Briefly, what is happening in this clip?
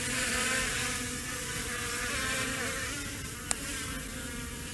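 DJI Matrice 100 quadcopter's propellers running in flight: a steady, insect-like buzz that swells and eases a little as it moves.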